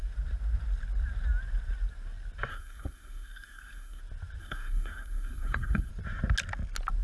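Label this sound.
water splashing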